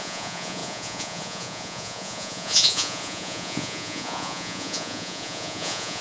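Hot oil sizzling steadily in a metal kadai over a lowered gas flame as small dollops of bottle gourd, carrot and semolina batter are dropped in by hand. The sizzle flares briefly a few times as fresh batter hits the oil.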